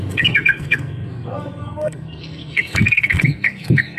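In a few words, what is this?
bulbul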